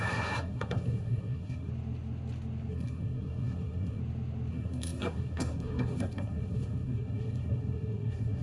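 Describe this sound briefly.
Pickup truck engine idling steadily. Over it.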